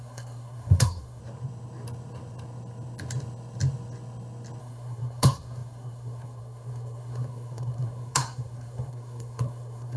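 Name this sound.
puzzle cube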